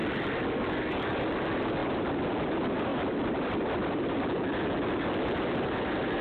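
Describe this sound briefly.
Motor scooter ridden along a road: its engine runs under loud, steady wind buffeting on the microphone, with no changes in pace.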